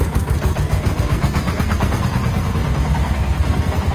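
Diesel engine of a three-wheeled công nông tipper truck running close by, with a rapid, even pulsing beat.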